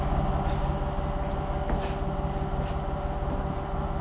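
Steady machine hum with several held tones and a low rumble, with a few faint clicks along the way.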